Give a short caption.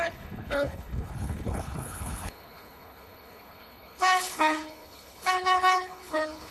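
Train horns sounded in several groups of short blasts, alternating high and low notes, from passing British trains including Class 66 diesel freight locomotives. Between the horn groups runs the low rumble of a diesel engine, rising before the locomotive's horn sounds.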